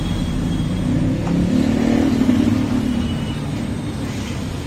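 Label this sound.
vehicle engine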